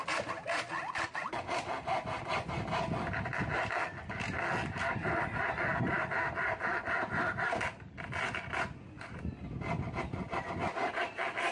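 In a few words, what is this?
hand tool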